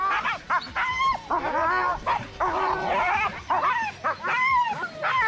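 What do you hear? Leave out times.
Siberian huskies in harness whining, yipping and howling in quick succession, worked up and eager to run.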